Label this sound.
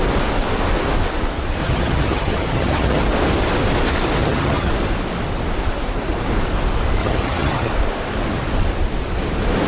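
ocean waves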